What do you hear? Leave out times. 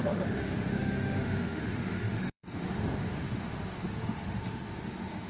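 Engine and road noise from inside a moving vehicle.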